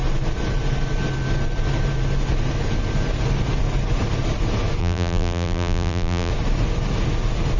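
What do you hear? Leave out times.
BharatBenz 1623 bus's 230 hp diesel engine running steadily at cruising speed, heard inside the cab as a deep, even hum mixed with road noise.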